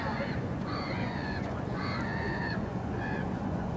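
Waterbirds calling on the river, a run of short calls about one a second, over a steady low background rumble.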